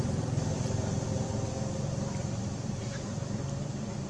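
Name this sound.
vehicle engine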